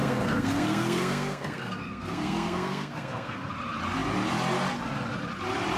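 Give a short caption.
Chevrolet Silverado pickup doing donuts.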